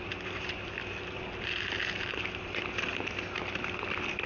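Outdoor night ambience: a steady low hum under a noise bed, with irregular crackling ticks from about two seconds in.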